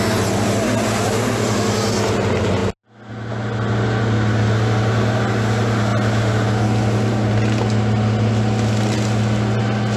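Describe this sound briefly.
Fabtek 133 harvester's diesel engine running steadily with a low hum, while its 2-roller processing head feeds and saws pine stems.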